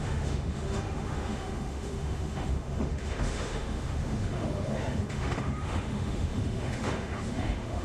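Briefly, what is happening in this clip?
Suburban HÉV train running on rails, heard from inside the carriage: a steady rumble with frequent short clacks of the wheels over rail joints.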